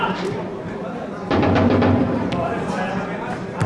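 Indistinct background talk of people nearby. About one and a half seconds in, a short, rapid rattle of sharp clicks is the loudest sound, followed by a few single clicks.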